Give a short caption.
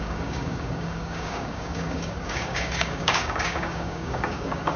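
Scattered light clicks and knocks of handling tools and a clamped phone motherboard on a repair bench, over a steady low hum.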